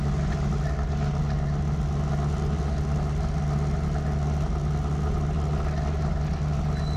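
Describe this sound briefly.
Motorbike engine running steadily at cruising speed, with constant wind and road noise from riding.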